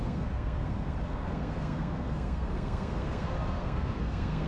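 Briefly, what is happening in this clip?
City street traffic noise with a heavy, steady low rumble of wind on a moving microphone.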